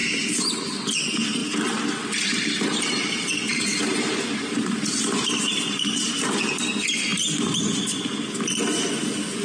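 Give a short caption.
Tennis rally on an indoor hard court.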